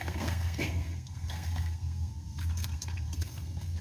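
Hooked pangasius (tra catfish) thrashing and splashing at the surface on the line, in irregular bursts, heaviest in the first second or so. A steady low motor hum runs underneath.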